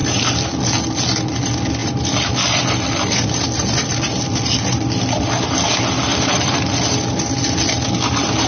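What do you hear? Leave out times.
Plastic wrappers and tissue paper crinkling as clear-bagged pens and gift items are handled and packed into a wooden box: an irregular run of rustles and small crackles.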